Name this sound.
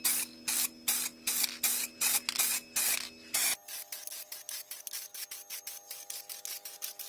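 spray paint can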